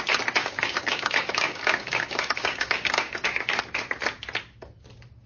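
Audience applauding with dense hand claps that thin out and die away about five seconds in, leaving a few scattered claps.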